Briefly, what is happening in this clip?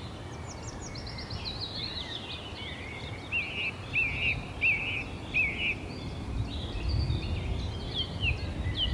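Several songbirds chirping and calling in short phrases.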